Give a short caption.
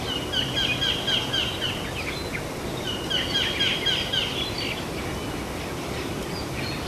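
Birds singing.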